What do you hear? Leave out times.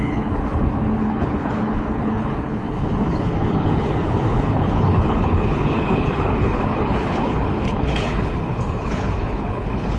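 Electric street trams with steady running noise.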